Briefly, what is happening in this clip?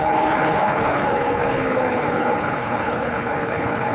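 O.S. FT-120 Gemini II twin-cylinder four-stroke glow engine of a model plane, heard from the onboard camera, running steadily at cruise throttle.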